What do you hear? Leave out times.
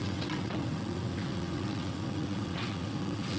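Pot of chicken adobo simmering on the stove: a steady hiss of bubbling liquid over a low, even hum, with a couple of faint clicks.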